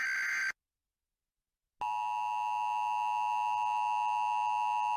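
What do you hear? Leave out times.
Emergency Alert System tones for a Required Weekly Test.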